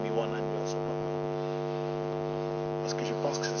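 Steady electrical hum with a stack of even overtones, unchanging in a pause between words.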